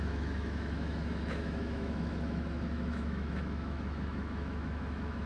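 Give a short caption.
Clark forklift's engine idling steadily, a constant low hum.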